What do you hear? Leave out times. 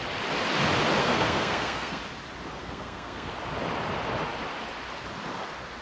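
Ocean waves breaking and washing up the beach in repeated surges.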